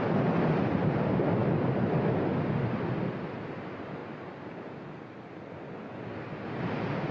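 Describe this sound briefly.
Cumbre Vieja volcano erupting: a continuous rushing noise from the vent and ash column that swells and ebbs like surf.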